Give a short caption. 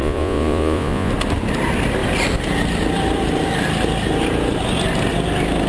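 Go-kart engine heard from on board the kart as it is driven hard round an indoor track, its pitch climbing and dropping again and again as the driver accelerates out of the corners and lifts into them.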